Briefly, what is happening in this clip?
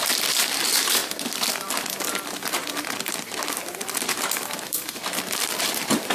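Plastic wrapping crinkling and rustling in irregular bursts as a piece of costume jewelry is handled and unwrapped, with scattered small clicks.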